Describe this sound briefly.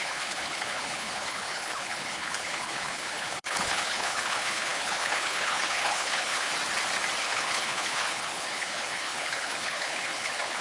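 Steady rainfall, an even dense hiss of drops.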